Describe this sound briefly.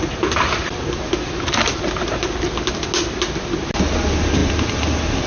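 A few scattered light knocks and clicks of kitchen handling, fish and utensils being moved about around a colander and a large aluminium pot, over faint background noise.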